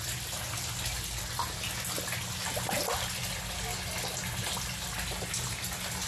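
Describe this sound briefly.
Koi pond water trickling steadily, with small splashes and slurps as koi feed at the surface.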